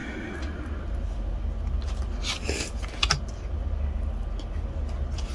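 Pokémon trading cards being handled and slid past one another by hand, a few soft clicks and rustles of card stock, over a steady low hum.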